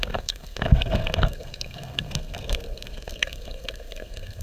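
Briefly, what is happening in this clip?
Water heard from underwater through the camera: a muffled sloshing rumble with many sharp, irregular clicks and knocks.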